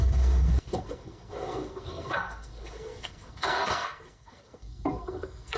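A steady low rumble that cuts off about half a second in, followed by a few sharp wooden knocks and clacks, as of wooden pieces being set down and handled, with faint rubbing between them.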